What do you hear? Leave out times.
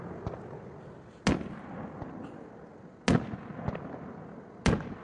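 Fireworks going off one after another.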